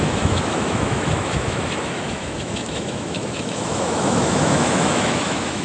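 Surf breaking and washing up a sandy beach, a steady rushing wash, with wind buffeting the microphone.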